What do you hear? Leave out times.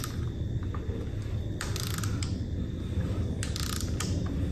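Electric drill spinning the oil pump of a small-block Chevy through the distributor hole to prime it, running steadily.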